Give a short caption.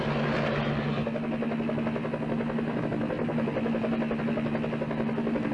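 Bell 47 light piston-engined helicopter in flight.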